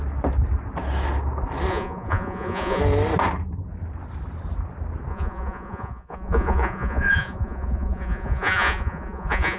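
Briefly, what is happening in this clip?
Cordless drill driving screws through an MDF base into a wooden branch stump, running in short whirring bursts, mixed with sharp knocks and clatter from handling the wood and the board.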